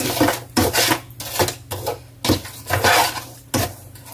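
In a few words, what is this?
spatula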